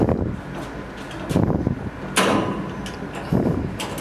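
Stainless steel kennel cage door being handled and opened: metal clanks and rattles, the loudest a sharp clank about two and a half seconds in with a short ringing tail.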